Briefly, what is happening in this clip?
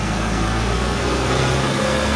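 Land Rover 300Tdi 2.5-litre four-cylinder turbodiesel, tuned with a turned-up fuel pin and boost raised to 1.1 bar, running under load on a rolling-road dyno.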